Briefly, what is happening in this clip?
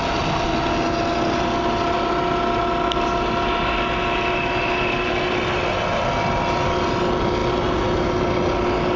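Chevrolet G20 conversion van's 350 V8 pulling under acceleration, heard from inside the cab.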